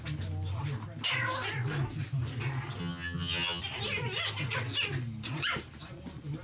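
Chihuahua puppies yapping and squealing in play, a string of short high-pitched cries bunched in the middle.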